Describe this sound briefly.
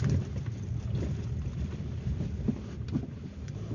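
Vehicle engine and road noise heard from inside the cabin while driving.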